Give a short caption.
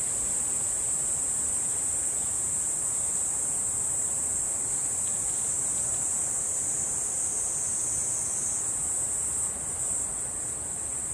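A steady, high-pitched insect chorus, its pitch shifting slightly a few times, over a faint hiss.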